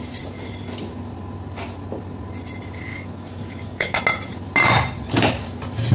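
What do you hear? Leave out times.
A cylindrical commercial spotlight fixture being taken apart with a screwdriver: scattered clicks, clinks and knocks of the tool and the fixture's metal and plastic parts.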